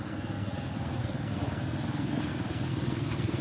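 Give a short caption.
Small motorbike engine running steadily, growing louder as it draws closer.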